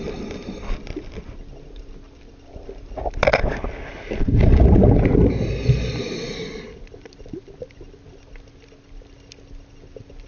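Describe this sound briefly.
A diver breathing underwater.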